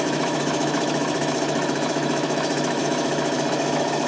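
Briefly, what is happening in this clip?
A Super 8 film projector running: a steady, rapid mechanical clatter with a constant motor hum underneath.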